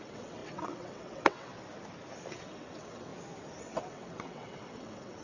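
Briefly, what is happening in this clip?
Steady high-pitched drone of insects, with a few short sharp clicks.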